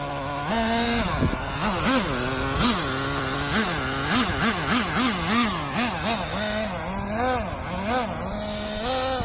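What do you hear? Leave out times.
Traxxas Jato 3.3's small nitro engine (TRX 3.3) idling steadily.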